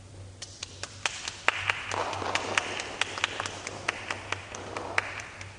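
Applause from a small group of people. A few claps start about half a second in, swell into dense clapping with some sharp single claps standing out, and die away near the end.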